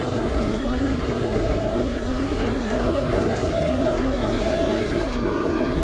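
Bafang BBSHD mid-drive e-bike motor whining steadily under power, several steady tones, over wind rush on the microphone and tyres rolling on a dirt trail.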